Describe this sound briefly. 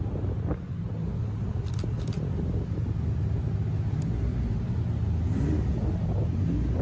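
Cars driving out one after another on a wet road, their engines and exhausts giving a loud, continuous low rumble.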